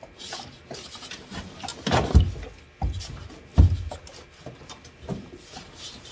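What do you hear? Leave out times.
Hands working a rubber hose back onto a plastic coolant reservoir fitting: irregular rubbing and scraping of rubber and plastic, with a few dull knocks.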